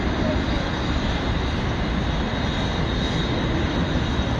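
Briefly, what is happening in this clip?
Steady low drone of outdoor city and construction-site noise, distant diesel machinery and traffic blended together, with no single sound standing out.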